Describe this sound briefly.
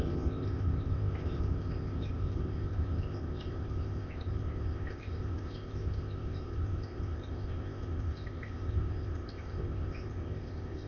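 Aquarium air bubbler: a rising stream of air bubbles breaking at the water surface in small, irregular pops and drips, over a steady low hum from the tank's equipment.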